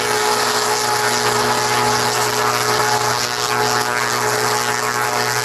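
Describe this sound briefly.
Mil Mi-8-family twin-turbine transport helicopter hovering low as it comes in to land, its engines and rotors making a steady, unchanging noise with a constant high whine.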